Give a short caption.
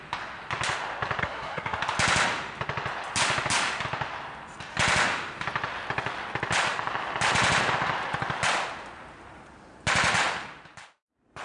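Small-arms gunfire, rapid bursts and single shots, each trailing off in an echo.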